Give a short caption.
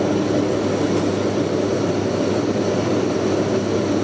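Bombardier Q400 turboprop heard from inside the cabin during lift-off and climb: its Pratt & Whitney PW150A engines and propellers make a steady, loud low drone with rushing noise.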